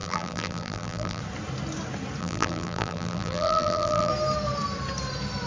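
Small whole fish shallow-frying in hot oil, a steady sizzle, with a few light knocks of a wire skimmer against the pan as the fish are moved. Past the middle, a held tone that slowly falls in pitch sounds over the sizzle for about two seconds.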